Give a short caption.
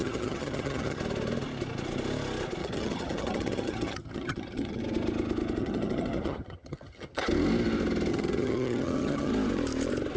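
Dirt bike engine running under load as it climbs over rocks, revving up and down, with clatter from the bike.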